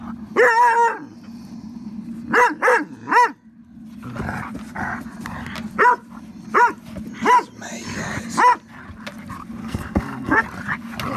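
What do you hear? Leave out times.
Dog barking in short, high barks, about ten of them, singly and in quick runs of two or three.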